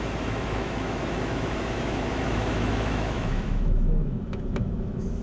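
Car driving, with a steady rushing road noise that changes about three and a half seconds in to a lower rumble heard from inside the cabin, and two sharp clicks soon after.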